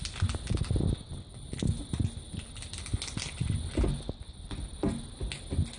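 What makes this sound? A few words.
plastic wrapper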